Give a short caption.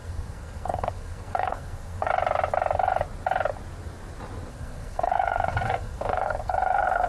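Weasels in a mating attempt, making repeated bursts of rapid trilling.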